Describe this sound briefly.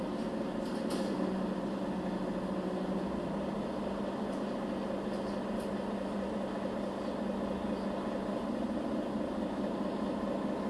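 A 2011 Mercedes-Benz O 530 GL CapaCity four-axle articulated bus running, its diesel engine giving a steady hum.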